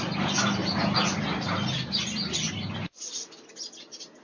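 Many small birds chirping and twittering in quick succession over a low steady hum. About three seconds in it cuts off abruptly, leaving a much quieter background with a few faint high ticks.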